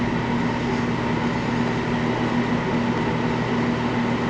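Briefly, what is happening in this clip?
Steady mechanical hum with a few fixed tones, like running lab equipment or room ventilation.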